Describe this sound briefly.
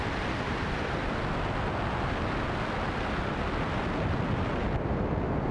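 Loud, steady wind rush over the onboard camera of an S800 Sky Shadow FPV flying wing in flight.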